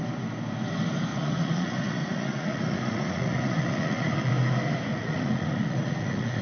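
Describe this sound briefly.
Steady rumble of city street traffic at a busy crossing.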